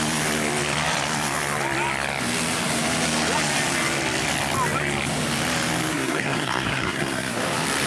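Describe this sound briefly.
Several motocross bikes racing, their engines revving up and down so the pitch rises and falls again and again, with more than one engine heard at once.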